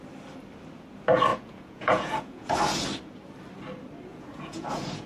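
Kitchen knife drawn through raw salmon against a cutting board: three short scraping strokes in quick succession, then a fainter one near the end.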